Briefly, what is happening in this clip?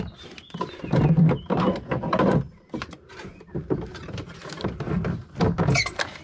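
A Toyota GR Yaris's plastic air-filter box and rubber intake hose being handled and worked into place: irregular plastic knocks, clicks and scraping.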